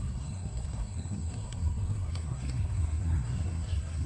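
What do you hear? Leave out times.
Outdoor ambience: a steady low rumble of wind on the microphone under a thin, steady high insect drone, with a few faint clicks as steamed snails are picked from their shells.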